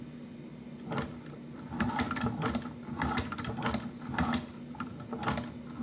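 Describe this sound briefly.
Hand-crank leather shoe patcher sewing through two layers of thick veg-tan leather.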